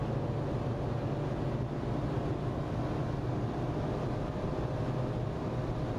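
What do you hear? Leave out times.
BMW E46 M3's S54 straight-six engine droning steadily at a constant cruising speed, mixed with wind and tyre noise, heard from inside the cabin.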